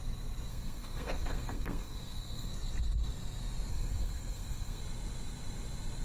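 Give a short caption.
Handheld propane torch burning steadily.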